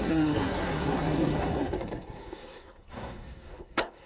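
Simson moped's 50 cc two-stroke engine winding down in pitch and stopping about two seconds in. A few light clicks and knocks follow, the sharpest near the end.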